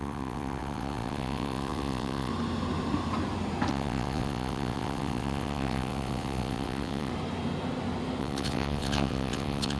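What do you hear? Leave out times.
Hyundai 215 excavator's diesel engine running steadily while the machine is unloaded.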